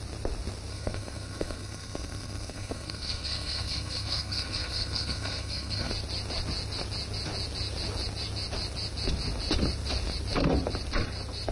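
Insects chirping in a high, even, rapidly pulsing rhythm that sets in about two and a half seconds in and keeps on steadily. Footsteps through dry brush sound faintly, and two louder knocks come near the end.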